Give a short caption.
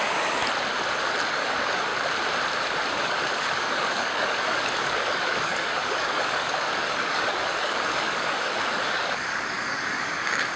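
Steady rushing of a muddy, flood-swollen creek, its level shifting at a few cuts.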